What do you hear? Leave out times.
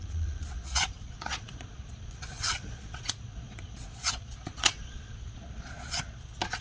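Pokémon trading cards sliding against each other as they are flipped one by one through a handful: about a dozen quick, faint swishes and flicks at irregular intervals.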